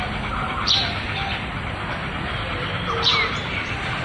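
A small bird chirps twice, about two seconds apart, each a short high note that drops in pitch, over a steady low background hiss.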